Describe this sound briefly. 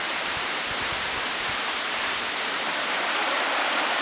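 Water of a small woodland waterfall and stream rushing steadily over rocks.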